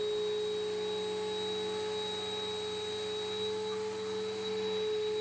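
Bissell Powerforce Helix 1240 upright vacuum cleaner running on a rug, its motor giving a steady high-pitched whine over a rush of air.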